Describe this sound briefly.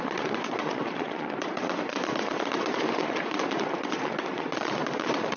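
Aerial fireworks going off in a dense, continuous barrage of sharp pops, bangs and crackles.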